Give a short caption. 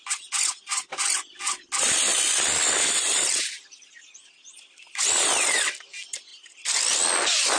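Electric drill boring through a steel blade.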